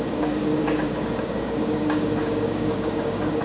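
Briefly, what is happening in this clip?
Pot of water boiling on a stove.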